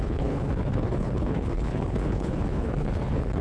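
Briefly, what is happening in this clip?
Yamaha Tracer 9GT's 890 cc inline-three engine pulling hard under acceleration.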